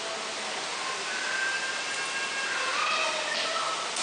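Chalk drawing on a blackboard, faint under a steady hiss, with a few faint thin squeaky tones in the middle.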